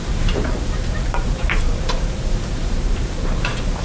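A pool shot: the cue tip striking the cue ball, then a few sharp clicks of pool balls colliding, the loudest about one and a half seconds in.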